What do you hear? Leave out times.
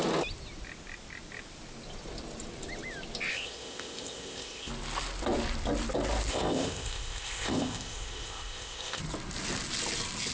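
Water splashing and streaming into a steel bowl as minced chicken is rinsed and wrung out in a cloth.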